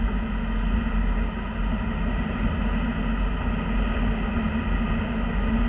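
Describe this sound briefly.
Steady road and engine noise inside a car's cabin while cruising on a highway, a constant low rumble with no breaks.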